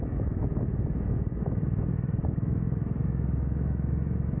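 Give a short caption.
Hero Xpulse 200T's single-cylinder engine running steadily while the motorcycle is ridden along the road.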